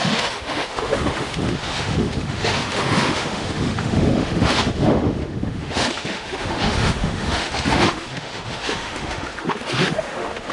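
Shallow seawater sloshing and lapping against an undercut limestone rock ledge, coming in irregular splashy surges about every second or two, with wind buffeting the microphone.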